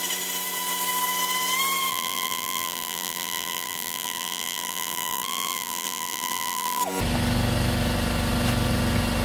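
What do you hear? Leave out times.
Tornador air cleaning gun running on compressed air, blowing water into a carpet floor mat to rinse and blow out the loosened dirt: a steady high whistle over a hiss that wavers briefly a few times.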